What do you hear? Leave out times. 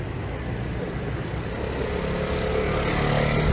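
City street traffic.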